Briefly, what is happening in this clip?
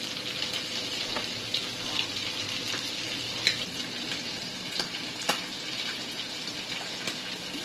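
Hot oil frying in a pan: a steady sizzle with scattered crackles and a few louder pops.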